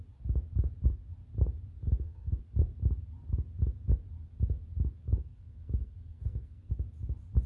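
Fingertips and long nails tapping on a fabric surface close to the microphone: a run of muffled, low thumps, about two or three a second and unevenly spaced.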